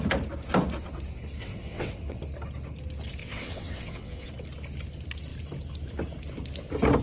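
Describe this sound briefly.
Water spraying from a garden hose nozzle in a steady hiss while a dog laps at the stream.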